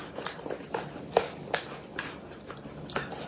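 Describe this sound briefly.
Six-week-old Labrador puppy chewing and tugging at the corner of a paper legal pad: faint, irregular paper crinkles and small crackling clicks.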